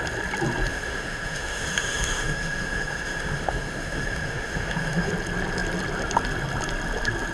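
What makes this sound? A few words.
scuba bubbles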